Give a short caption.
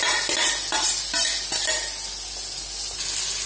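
Chopped tomatoes tipped into a hot kadai of onions and paneer frying in oil.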